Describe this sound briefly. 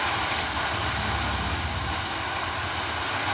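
Plasser & Theurer 08-32 U ballast tamping machine at work.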